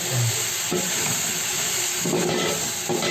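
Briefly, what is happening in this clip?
Onions and tomato sizzling in hot oil in a pan while being stirred and scraped with a spoon, a steady frying hiss with short scraping strokes.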